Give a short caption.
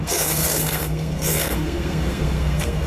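Mukbang eating sounds: rice noodles and broth slurped in from a spoon and chopsticks, with repeated short clicks and clinks of the utensils against a ceramic bowl. A steady low hum runs underneath.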